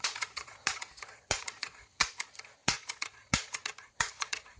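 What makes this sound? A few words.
BB gun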